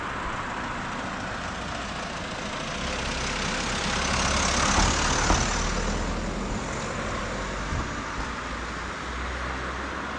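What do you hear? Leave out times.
A car approaching and driving past.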